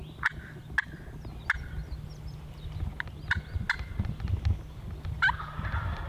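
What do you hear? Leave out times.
A hunter's slate turkey call scratched out in runs of sharp, quick yelps, with wild turkeys gobbling in answer.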